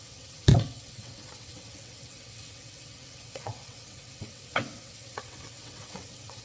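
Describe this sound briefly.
A metal spoon scraping and tapping in a plastic tub of hard ice cream as it is scooped, with irregular clicks and a few louder knocks.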